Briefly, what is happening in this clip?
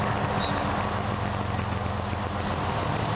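Steady low machine hum under a hiss.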